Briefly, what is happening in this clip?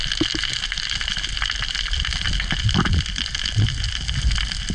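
Muffled underwater sound picked up by an action camera on a free dive: low rushing water and bubbling with scattered knocks.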